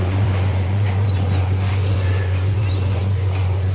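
A steady low hum runs under faint background noise, with a few brief, faint high chirps.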